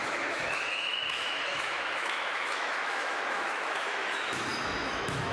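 Volleyball referee's whistle sounding one steady blast of about a second and a half, authorising the serve, over a constant noisy din in the sports hall; a few sharp knocks near the end.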